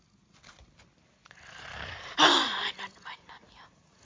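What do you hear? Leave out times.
Domestic cat purring steadily while being stroked.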